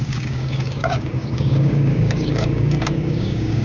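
United Bravo's 800cc petrol engine idling, heard from inside the cabin, rising slightly in the middle and settling again. A few light clicks from handling around the gear lever.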